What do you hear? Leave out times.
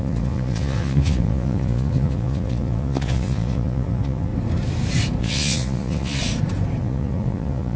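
Chevrolet sedan's engine running gently and the car rolling slowly in reverse, a steady low rumble heard from inside the cabin.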